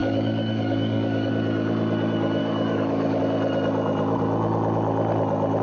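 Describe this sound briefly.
Switzer-tuned Nissan GT-R's twin-turbo V6 idling steadily, a loud, even exhaust note at constant pitch.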